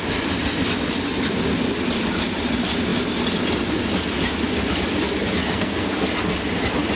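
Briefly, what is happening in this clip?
Long freight train of hopper wagons rolling past close by: a steady, loud rumble of steel wheels running on the track.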